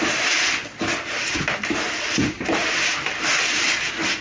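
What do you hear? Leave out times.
Gloved hand stirring and squishing wet cooked rice bait in a plastic bucket, rubbing and scraping against the bucket's sides and bottom in a quick, irregular run of strokes.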